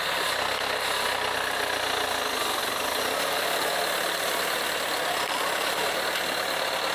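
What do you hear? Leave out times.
John Deere 6320 tractor's four-cylinder diesel engine running steadily under load while pulling a four-furrow plough.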